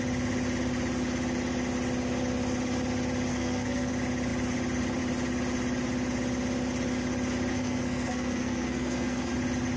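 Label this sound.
machine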